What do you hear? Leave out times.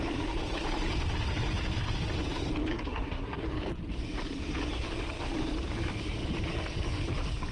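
Onboard riding noise from a cross-country mountain bike coasting down a dry, dusty dirt trail: tyres rolling and wind on the camera microphone as a steady rushing noise.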